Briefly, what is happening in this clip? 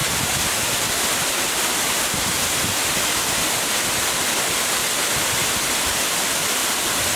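A waterfall pouring down a rock face into a plunge pool: a steady, unbroken rush of falling water.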